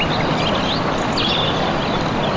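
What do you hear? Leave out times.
Songbirds chirping and trilling now and then over the steady rush of flowing river water.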